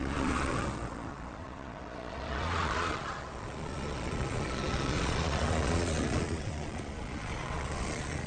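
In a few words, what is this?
tractor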